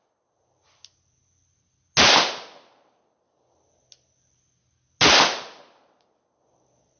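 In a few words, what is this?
pistol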